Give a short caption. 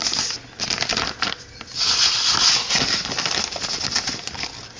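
Plastic bag of glutinous rice flour crinkling as it is handled over a mixing bowl, in several bursts.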